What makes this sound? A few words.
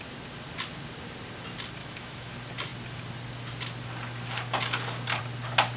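clock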